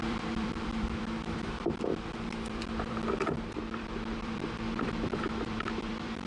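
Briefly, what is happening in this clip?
Scattered light clicks and knocks of hands and a hand tool working as a 60-amp resettable circuit breaker is fitted and bolted down, over a steady mechanical hum.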